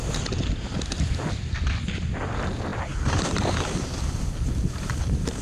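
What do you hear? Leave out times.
Wind buffeting the microphone of a pole-held camera while skiing downhill, a steady low rumble.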